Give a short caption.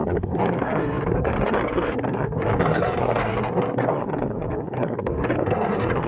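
Wind buffeting the microphone in gusts.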